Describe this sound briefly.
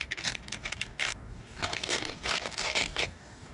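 Hand tools working a wire connection as a badly worn end is replaced: runs of sharp clicks, scrapes and crinkling in three clusters.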